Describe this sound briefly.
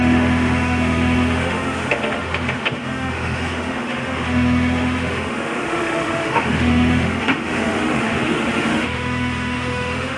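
Case 851EX backhoe loader's diesel engine running while its backhoe arm digs.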